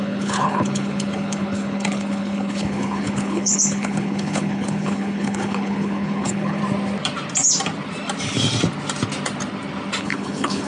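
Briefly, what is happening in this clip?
A long hex key turning small screws while a portable gas stove's burner and igniter are refitted: faint metal clicks and taps.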